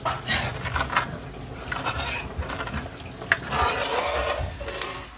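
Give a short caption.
A metal spatula stirring a wet, sticky mixture in a large metal wok for biko: liquid sloshing, with irregular scrapes and sharp clicks of the spatula against the pan.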